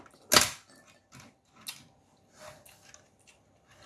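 Eating at a table: two loud thumps about half a second apart at the start, then faint clicks of wooden chopsticks in a ceramic bowl.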